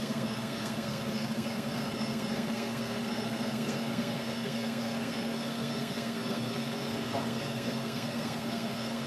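Electric stand mixer motor running at one steady speed, whipping egg whites in a stainless steel bowl, then switched off suddenly near the end.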